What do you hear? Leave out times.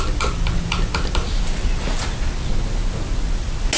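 Metal palette knife clicking and tapping lightly on the palette as it mixes oil paint, in small clusters of quick clicks.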